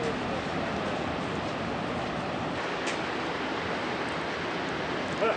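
Steady rushing of waterfalls pouring into a lake, with a few short pitched calls near the end.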